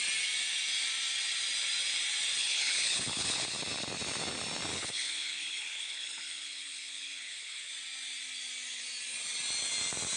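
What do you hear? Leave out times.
Indesit washing-machine brushed (universal) motor running free on the bench off mains power through a series heating element, a steady high whine that is a bit noisy, which the repairer puts down to slightly noisy bearings; the cold heating element shows the motor draws no excess current.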